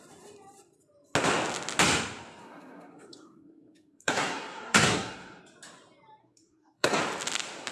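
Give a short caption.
A 30-shot multi-shot aerial firework cake firing.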